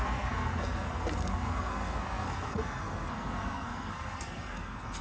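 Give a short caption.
Light clicks and clinks of distributor parts and ignition wires being handled on a metal workbench.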